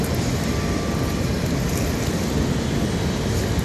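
Steady low rushing noise of river water flowing below a dam, with no breaks or distinct events.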